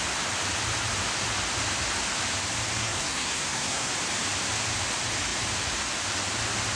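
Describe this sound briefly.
Artificial sheet-wave surf machine: a thin sheet of water pumped at speed across the padded ride surface, making a loud, steady rushing hiss.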